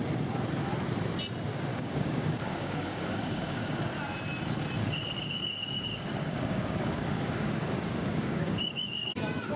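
Street traffic: trucks and motorcycles running past at close range, with voices in the background. A long high whistle blast sounds midway, and a second, shorter one comes near the end.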